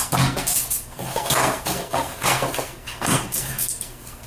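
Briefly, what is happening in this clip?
Hands opening a cardboard box of hockey card packs and taking the packs out: irregular cardboard clicks, scrapes and foil-pack rustles.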